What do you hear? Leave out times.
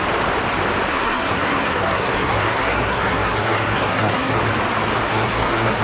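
River water running over rocks, a steady even rushing.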